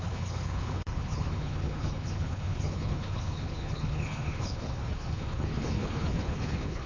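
Birds chirping in short repeated calls over a steady low hum of background noise, with a brief dropout about a second in.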